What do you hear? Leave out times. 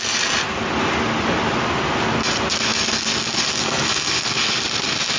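Electric arc welding.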